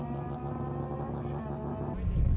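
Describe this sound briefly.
Race car engine, a Honda Civic hatchback, revving hard at speed. Its pitch climbs and drops through gear changes.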